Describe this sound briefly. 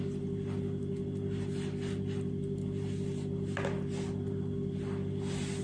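Soft rubbing and rustling of hands rolling and pressing a buckwheat cutlet in dry breadcrumbs.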